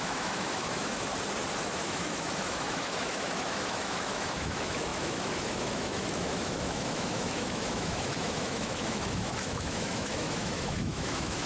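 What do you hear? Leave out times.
Loud, steady rush of water: hurricane floodwater running over the ground and a swollen creek in spate, mixed with heavy rain.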